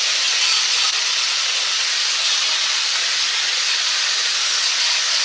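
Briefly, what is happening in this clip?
Bench disc sander running, a small wooden piece pressed against the disc again and again, each contact a loud rasping burst over the motor's faint whine. Before it, an electric drill drives screws in short bursts.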